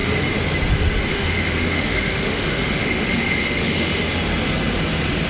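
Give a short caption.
Electric inflation blower running steadily to keep an inflatable bounce castle slide inflated: a constant low hum under an even hiss.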